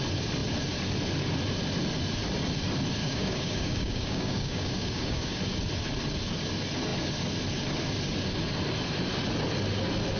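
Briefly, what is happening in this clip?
Steady steam hiss and running noise in the cab of a 1943 Davenport-built USATC steam locomotive.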